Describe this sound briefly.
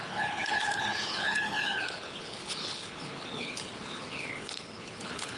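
Knife tapping and scraping on a wooden chopping board as large chilies are slit and their seeds cut out.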